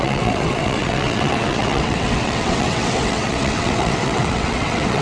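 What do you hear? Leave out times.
N700-series Tokaido Shinkansen train pulling out of the station.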